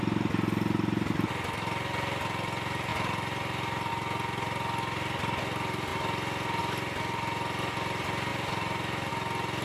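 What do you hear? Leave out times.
Mitsubishi Minicab kei truck's small engine running steadily.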